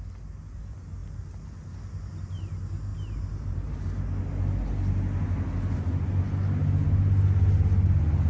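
A motor vehicle's engine passing on the nearby road: a low rumble that grows steadily louder, loudest near the end.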